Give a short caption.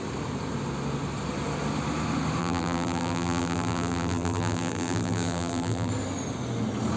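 Diesel engine of a concrete mixer truck running steadily as the truck drives past on a street, with other road traffic.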